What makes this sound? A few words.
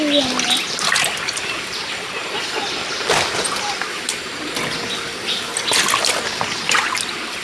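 birds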